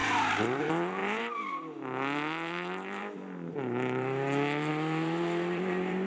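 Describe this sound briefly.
Renault Clio Sport rally car's four-cylinder engine. Its revs fall as the car brakes into a turn with the tyres squealing.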